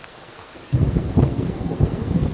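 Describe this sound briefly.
Thunderstorm: steady rain hiss.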